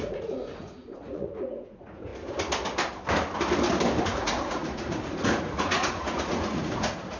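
Turkish tumbler pigeons in a loft: low cooing for the first couple of seconds, then a run of quick wing flaps and sharp wing claps as birds take off and fly across the room.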